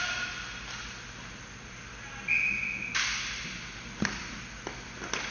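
Inline hockey play on a rink: sharp clacks and knocks of sticks and puck. About halfway through there is a short high steady tone, then a sudden burst of noise that fades over a second. A single hard knock follows a little later.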